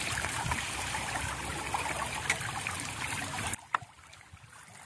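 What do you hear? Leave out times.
Water streaming and trickling off a raised fishing lift net, with many small splashes of fish flapping in the mesh.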